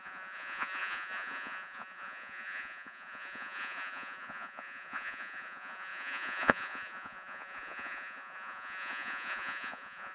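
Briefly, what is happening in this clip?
Snowboard edges carving and sliding on wet snow.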